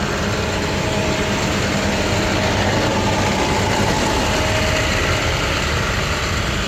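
Medium-duty flatbed tow truck's engine idling steadily, growing louder about three to four seconds in, then easing off again.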